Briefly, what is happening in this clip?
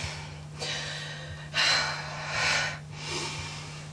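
A woman breathing heavily.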